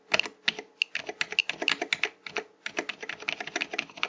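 Keys on a wired computer keyboard pressed in quick succession, a dense run of clicks several a second. The single-board computer makes short noises as the keys are pressed, a sign that it is running and reading the keyboard even though it shows no video.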